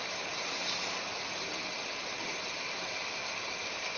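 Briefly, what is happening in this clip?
Trimmed young coconuts tipped from plastic crates into a steel tank of hot water: repeated splashes and knocks of the crate against the tank over a steady machine hum.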